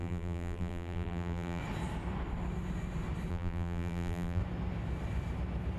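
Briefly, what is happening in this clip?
Two Colas Rail Class 56 diesel locomotives, with Ruston-Paxman V16 engines, working together at the head of a loaded log train as they approach and pass.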